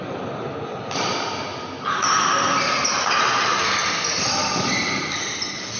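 Badminton doubles rally in an echoing sports hall: sharp racket strikes on the shuttlecock over a crowd of spectators talking and shouting. The crowd noise grows louder about two seconds in.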